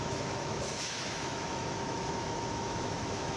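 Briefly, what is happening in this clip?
Steady, loud drone of foundry machinery with a constant high whine.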